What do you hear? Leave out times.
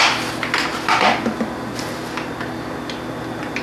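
A plastic jug of acrylic bonding liquid being handled and poured into a plastic measuring cup.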